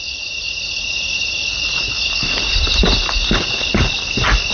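Steady high trilling of a night chorus of crickets and other insects. About halfway in, footsteps and rustling through tall weeds break in as a handful of short crunches, the loudest near the end.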